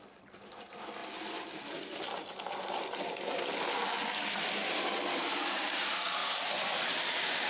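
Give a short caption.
N gauge model train running on the track: the small electric motor whirring, with light clicks from the wheels on the rails.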